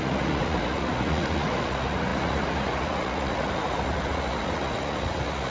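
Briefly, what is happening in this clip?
Steady low rumble of city vehicle noise.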